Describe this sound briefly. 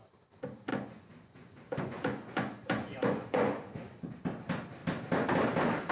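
Hammer blows on a plywood board, a quick uneven series of sharp knocks.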